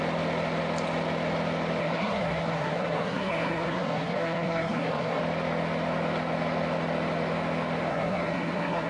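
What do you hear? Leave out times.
Steady electric hum with an even rushing noise, unchanging apart from two brief dropouts.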